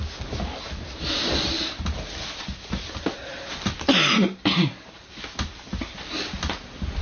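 A man coughs twice into his fist about four seconds in, a first long cough followed by a shorter second one.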